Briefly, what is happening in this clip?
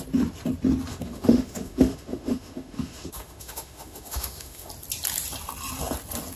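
Close-up crunching and chewing of a lump of dry sandy clay: irregular crisp crackles in bouts, with a few sharper cracks as pieces are bitten off.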